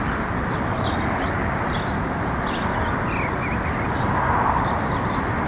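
Outdoor ambience: a steady soft hiss with small birds chirping faintly, short high chirps about once a second.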